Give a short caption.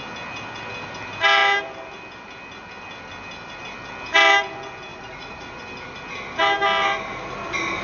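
San Diego Coaster commuter train pulling into the station.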